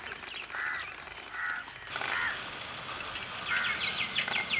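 Birds calling: several short calls spaced about half a second to a second apart, then a quick run of rising high chirps near the end.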